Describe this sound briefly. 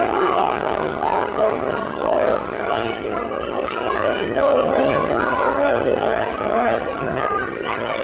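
Crowd chatter: many voices talking over one another at once, with no single clear speaker, in the echo of an indoor pool hall.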